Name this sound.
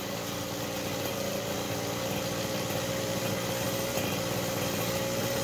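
model car engine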